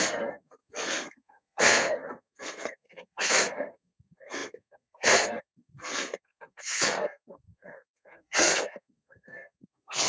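A person breathing hard through an ab exercise of leg raises: sharp, noisy breaths in and out about once a second, alternating louder and softer.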